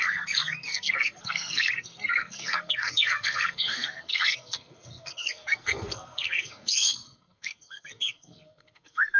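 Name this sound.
budgie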